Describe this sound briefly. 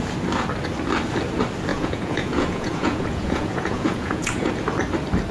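Close-up chewing of crunchy Pocky biscuit sticks.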